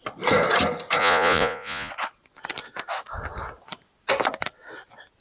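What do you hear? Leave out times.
Lumber being shifted by hand on a sawmill bed: irregular wooden knocks, scrapes and rustles with no saw or engine running.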